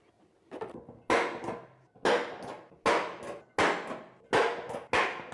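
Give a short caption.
Centre punch striking the hole marks on a Mazda BT-50's thin sheet-metal front fender: a few faint taps.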